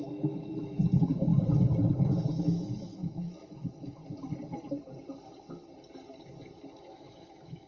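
Water rushing and churning as heard underwater around a swimmer doing the underwater dolphin kick. It starts abruptly, is loudest for the first three seconds or so, then fades steadily.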